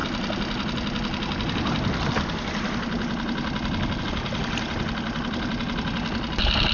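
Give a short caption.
Small outboard motor of a Solo Skiff running slowly at trolling speed, a steady low hum.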